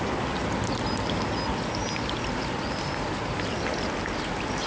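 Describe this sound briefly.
Steady hiss of light rain starting to fall, with faint high chirps and a few small ticks over it.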